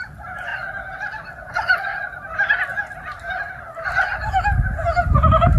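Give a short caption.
A chorus of many frogs calling together in a shallow ditch: a dense, continuous mass of quick, clucking croaks that overlap without a break.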